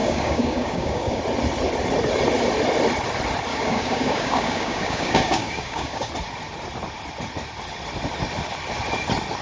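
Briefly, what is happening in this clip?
Passenger train rolling on the rails at night with a steady low rumble of wheels on track.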